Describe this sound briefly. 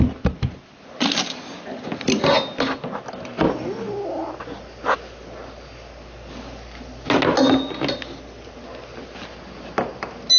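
Handling noise of small metal objects such as tools or hardware.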